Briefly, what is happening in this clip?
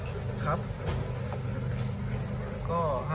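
A person's voice speaking over a steady low hum.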